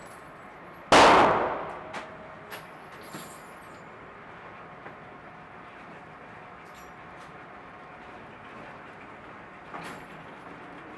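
A single loud gunshot about a second in, ringing off the hard walls of an indoor range as it dies away over about a second. A few faint knocks follow over steady background noise.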